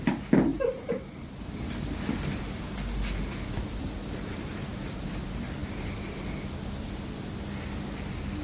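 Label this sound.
tortoise claws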